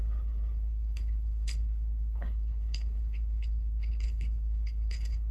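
Light, irregular clicks and taps of hands shifting a rifle scope in its mounting rings, over a steady low hum.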